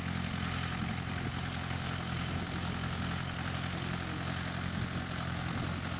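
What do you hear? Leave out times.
Vintage Fordson tractor engine running steadily at a constant, low engine speed while the tractor pulls a plough through stubble.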